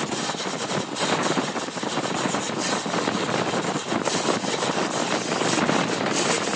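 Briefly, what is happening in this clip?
A turning gouge cutting a spinning blank of glued bamboo chopsticks and epoxy resin on a wood lathe: a continuous rasping scrape with rapid, irregular ticks as the tool bites.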